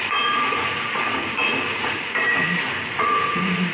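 Spatula knocking and scraping against a metal kadai as onions are stir-fried in hot oil. Four ringing metal knocks sound over a steady sizzle.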